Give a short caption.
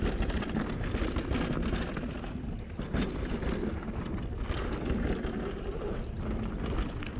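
Mountain bike ridden fast down a dirt downhill trail: a continuous rush of tyre and wind noise with frequent clatter from the bike over bumps.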